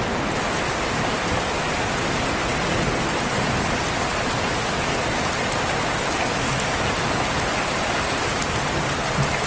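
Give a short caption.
Steady rain falling.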